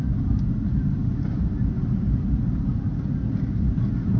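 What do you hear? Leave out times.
Steady low rumble of many motorcycles running in the background.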